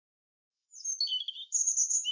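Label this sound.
birds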